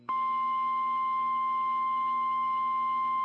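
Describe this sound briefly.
Three short data bursts from a NOAA Weather Radio EAS broadcast.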